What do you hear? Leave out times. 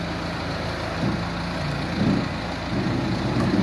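Ingersoll-Rand telehandler's engine running.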